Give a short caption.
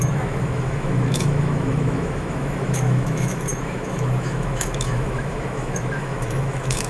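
Coffee beans tipped a few at a time from a metal scoop into a hand grinder's hopper, giving scattered light clicks and rattles in several small bunches, over a low steady hum.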